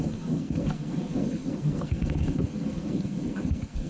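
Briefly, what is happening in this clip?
Water sloshing and lapping against a small boat, with irregular knocks and low thumps all through.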